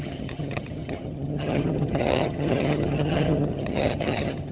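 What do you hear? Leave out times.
Wind buffeting the camera's microphone, mixed with the snowboard sliding and scraping over groomed snow.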